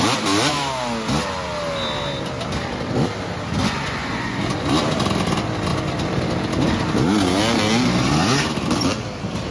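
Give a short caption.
Several motoball motorcycles revving up and down at close range, their engine pitch rising and falling over and over.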